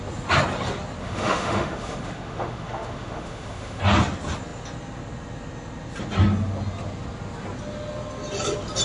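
Cat tracked excavator working crushed stone: a few heavy knocks and clanks of the steel bucket against rock over the machine's steady running, the loudest about three and a half seconds in and a deep thump a couple of seconds later. Near the end there is a busier rattle of stones.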